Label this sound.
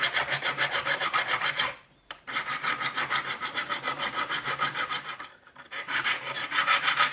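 metal file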